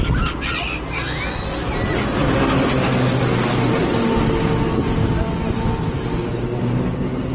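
Steady low hum of a 1958 Eli Bridge Ferris wheel's drive machinery. It swells and takes on a hissing rush for a couple of seconds around the middle, as the car passes the bottom of the wheel, then eases off again.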